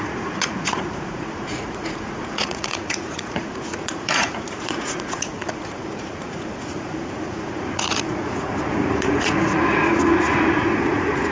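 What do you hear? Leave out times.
Scissors snipping through cardstock: a scattered series of short cuts and clicks.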